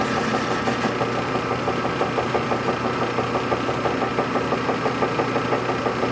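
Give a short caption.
Metal lathe running steadily with its four-jaw chuck spinning, a machine hum with a fast rhythmic flutter and a constant whine, while the tool takes a test cut on the turned part.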